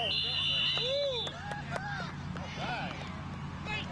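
Referee's whistle blown in one long steady blast, with a second, higher whistle joining partway; both stop about one and a half seconds in, signalling the play dead. Players and spectators keep shouting around it.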